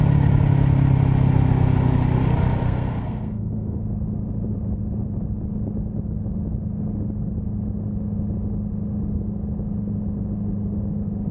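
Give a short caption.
Motorcycle engine running on the move, with wind and road noise.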